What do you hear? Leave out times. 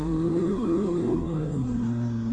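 Turbocharged Nissan 240SX's KA24DE four-cylinder engine heard from inside the cabin.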